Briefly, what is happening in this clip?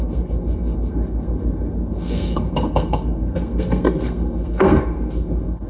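Salt being measured out of a cardboard salt canister with a plastic measuring spoon.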